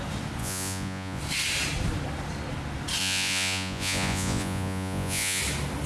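Six short bursts of hiss, each under a second, with one sharp click about halfway through, over a steady low hum.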